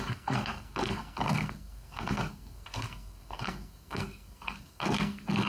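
Thick wet slime being stirred and pressed with a plastic scraper in a metal tray: a run of sticky squelching clicks, about two a second, softer in the middle and stronger again near the end.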